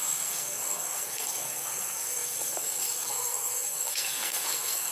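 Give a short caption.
Steady high-pitched insect drone over a constant hiss.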